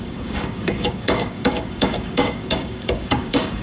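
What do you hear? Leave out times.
Small snap-fastener parts clicking and tapping against the metal die of a KAM snap press as they are fitted by hand: a quick run of light clicks.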